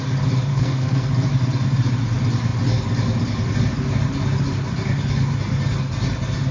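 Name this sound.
car engine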